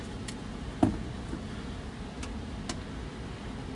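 Heat pump air handler's blower motor running steadily behind its closed access door, with a sharp knock about a second in and a few faint clicks.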